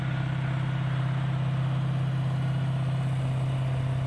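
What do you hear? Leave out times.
Large articulated farm tractor's diesel engine running steadily.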